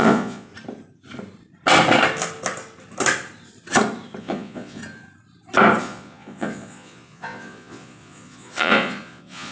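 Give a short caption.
A heavy steel cleaver chopping down onto a wooden chopping board as it slices a red onion.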